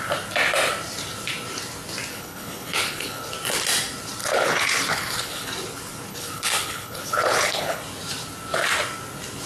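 Steamed sea crab shells cracking and crunching as gloved hands break them apart: a handful of short crunches spread out, with quiet between.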